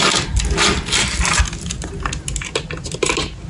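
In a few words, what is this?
decorations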